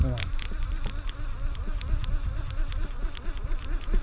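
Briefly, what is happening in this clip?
Fishing reel's drag buzzing with a fast, even ticking as a large sturgeon runs and pulls line off the spool.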